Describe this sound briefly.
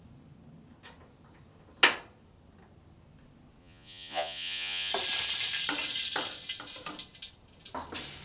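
A few sharp knocks of cookware.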